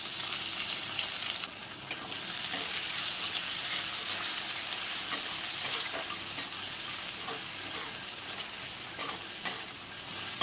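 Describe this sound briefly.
Sliced onions sizzling as they fry in hot oil and ghee with whole spices in a kadai, stirred with a spatula.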